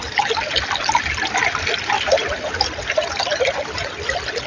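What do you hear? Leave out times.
Shallow creek trickling and splashing over rocks: a steady rush of running water with many small splashes.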